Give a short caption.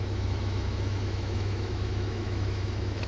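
Desiro VT642 diesel multiple unit running.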